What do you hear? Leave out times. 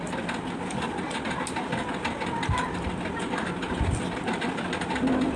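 Close-up eating sounds: wet chewing and lip smacking on mouthfuls of panta bhat, rice soaked in water, with fingers squishing through the watery rice. Many small, quick clicks throughout.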